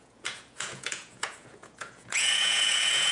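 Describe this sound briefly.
Mini electric food processor: a few plastic clicks as the lid and bowl are handled.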